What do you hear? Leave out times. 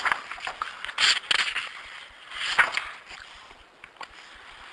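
Irregular rustling and handling noises with small clicks, coming in bursts.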